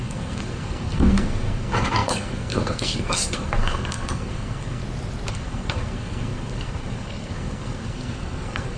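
Plastic ramen bowl set down on a table with a sharp knock about a second in, followed by a few seconds of clicking and clattering as chopsticks are picked up and knock against the bowl while stirring noodles; after that only faint soft ticks of mixing.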